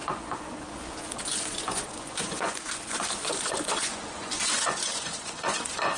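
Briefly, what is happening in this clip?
Banana leaves and plastic film rustling and crinkling as they are folded and pressed by hand around a roll of raw ground beef.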